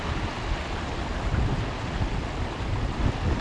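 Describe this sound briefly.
Creek water spilling over a rock ledge in a steady rush.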